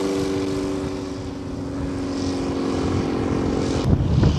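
Propeller-driven engine of a large-scale radio-controlled biplane droning in flight, its pitch slowly falling as it passes. About four seconds in the sound cuts abruptly to a gusty rumble of wind on the microphone.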